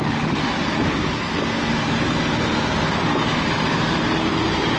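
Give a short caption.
Rooftop packaged air-conditioning units running: a steady rush of condenser fans with a low compressor hum.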